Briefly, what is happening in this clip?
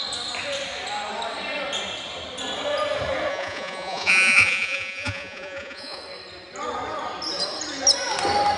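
Indoor basketball game: a basketball bouncing on a hardwood court and sneakers squeaking, with indistinct shouts from players and spectators, all echoing in a large gym.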